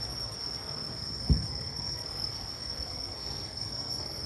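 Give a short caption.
Crickets chirring steadily.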